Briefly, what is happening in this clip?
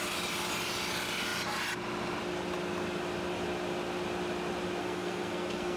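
Drum sander running steadily, its drum sanding a figured-wood tray that is fed through on a tapered shim, taking a light pass to put a slope on the top.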